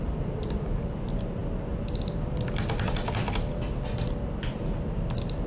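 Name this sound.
keyboard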